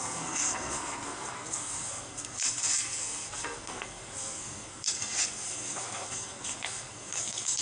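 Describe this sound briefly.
Comic book pages being turned by hand, one after another: paper rustling and flapping.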